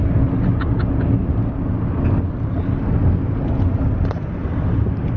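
Steady low rumble of a car heard from inside the cabin while driving: engine and road noise, with a few faint clicks and knocks.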